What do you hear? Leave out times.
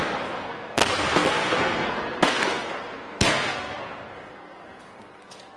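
Aerial fireworks shells bursting at close range.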